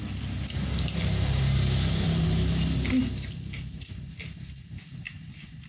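A low engine rumble that swells and fades over the first four seconds, as of a motor vehicle passing, with quiet close-up chewing and a short sharp sound about three seconds in.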